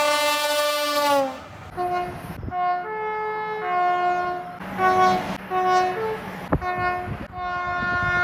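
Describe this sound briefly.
A quick succession of short two-tone horn blasts from different British trains, one clip cut straight into the next.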